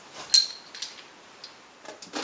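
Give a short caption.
Scattered knocks, clicks and rattles of handling at a sheet-metal sandblast cabinet's side door and latch.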